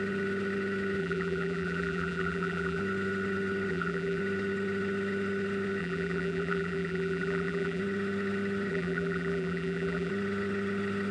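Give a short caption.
Simson Schwalbe KR51/2 scooter's single-cylinder 50 cc two-stroke engine running under way, heard from on board.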